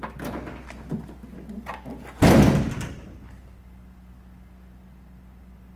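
Tailgate of a 2014 Ram 1500 pickup being unlatched and let down: a few small clicks and rattles from the handle and latch, then one loud clunk about two seconds in as it drops open.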